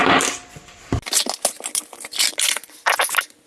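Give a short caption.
Euro-profile lock cylinder being handled and taken apart.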